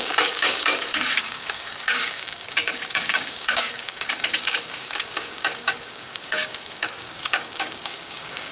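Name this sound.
frying eggs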